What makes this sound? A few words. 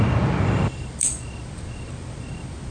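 nail clipper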